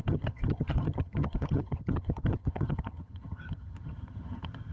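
Running footsteps on pavement, mixed with the thuds of a handheld camera jolting at each stride: a quick run of knocks that thins out after about three seconds.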